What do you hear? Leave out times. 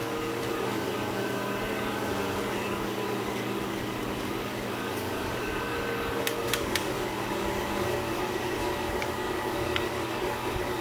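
MendelMax 3D printer running a slow print, its speed turned down to 12%.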